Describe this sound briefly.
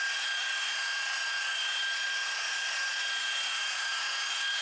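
Electric rotary buffer set at 1800 RPM, running a double-faced wool pad with rubbing compound over clear coat color-sanded to 3000 grit. A steady high-pitched motor whine over the constant hiss of the pad on the paint.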